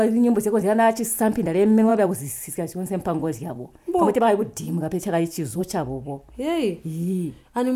Tusimpe Pastoral Centre, Binga, Zimbabwe - what Banene told me...
...during the second day of our workshop, we talked at length about the culture among the Batonga and how it is passed on traditionally especially among women and children… in one of the one-to-one training sessions Lucia and Eunice record this beautiful conversation exchanging about what they learnt from their grandmothers…
a recording made during the one-to-one training sessions of a workshop on documentation skills convened by Zubo Trust; Zubo Trust is a women’s organization bringing women together for self-empowerment.
6 July 2016, ~12:00